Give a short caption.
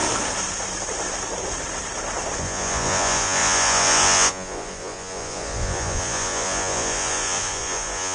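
Steady rushing wind noise on the microphone, with a couple of brief low thumps.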